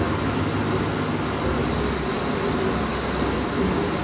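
Wastewater in a sewage treatment plant's aeration tank churning steadily as blower air bubbles up through it, over a constant low machine hum.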